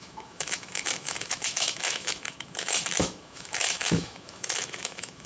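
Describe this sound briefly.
A 3x3 Rubik's cube being twisted by hand, its plastic layers clicking as they turn. The twists come in quick runs with pauses between.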